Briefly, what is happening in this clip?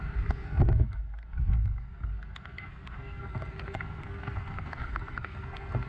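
An engine running steadily under indistinct voices, with low wind and handling rumble on the microphone.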